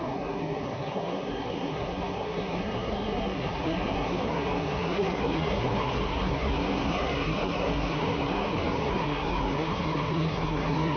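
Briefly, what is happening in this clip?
Delhi Metro train pulling into a platform and braking to a stop.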